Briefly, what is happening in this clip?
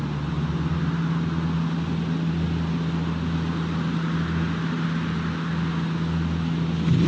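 Steady low hum and hiss from the soundtrack of footage of an underwater nuclear detonation.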